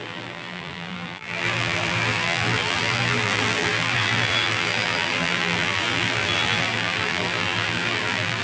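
Steady rushing noise of motorbikes and cars wading through a flooded road, their tyres throwing up water. It gets suddenly louder about a second in and then holds steady.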